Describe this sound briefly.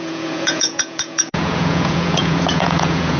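Sharp metallic clinks and taps of steel tools and parts against a generator's cast aluminium end housing as its ball bearing is worked out.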